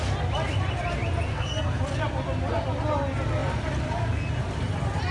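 Many people talking over each other, with the steady low rumble of an idling van engine underneath.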